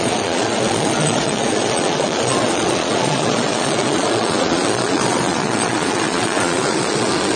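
Rocky stream running over boulders and small cascades: a steady rush of water.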